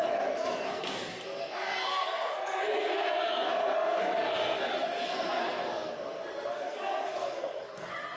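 Indoor volleyball rally: a few sharp hits of the ball over a continuous hubbub of spectators' voices and shouts, echoing in a large sports hall.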